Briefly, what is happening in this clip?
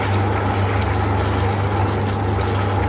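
Thick chili sauce simmering in a frying pan while fried chicken strips are stirred through it with a wooden spatula, over a steady low hum.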